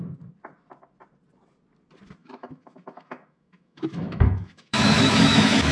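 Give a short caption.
Cordless drill-driver driving screws, most likely fastening the metal drawer slides.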